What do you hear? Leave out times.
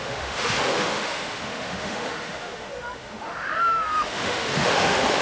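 Small waves breaking on a sandy beach and washing up the shore.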